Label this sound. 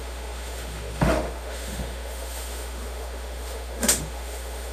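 handling knocks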